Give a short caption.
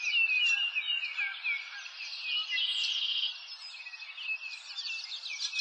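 Many birds chirping and trilling at once in a busy, continuous chorus. The chorus is all high-pitched, with nothing low underneath.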